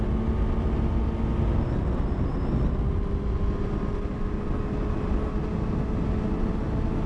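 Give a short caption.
Kawasaki Ninja ZX-6R's inline-four engine running at highway cruising speed under heavy wind rush.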